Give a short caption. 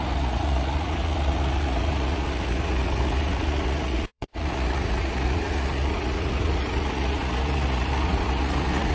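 Scania G450's 13-litre six-cylinder diesel truck engine idling with a steady low hum.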